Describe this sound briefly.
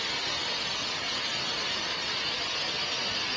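Compressed air hissing steadily out of a 10-inch dirt racing tire through the quick-release valve of a tire stagger dyno as the tire deflates.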